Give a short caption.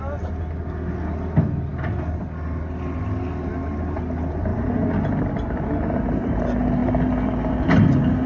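A compact track loader tipping a bucket of limestone riprap onto a barge deck.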